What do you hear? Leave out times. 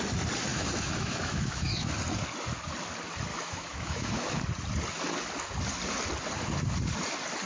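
Outdoor wind buffeting the microphone in uneven gusts, over a faint steady rush of river water.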